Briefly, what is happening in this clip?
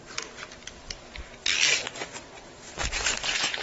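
Painter's tape being peeled off a wooden chair arm.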